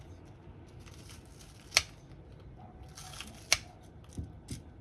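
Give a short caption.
Kitchen scissors cutting a fried breaded pork cutlet into strips.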